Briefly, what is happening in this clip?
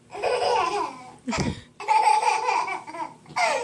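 Baby laughing and squealing in repeated bursts of high, bending pitch, with babbling between, and two brief low thumps.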